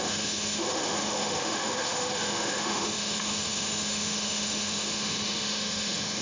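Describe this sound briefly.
Tyre workshop noise.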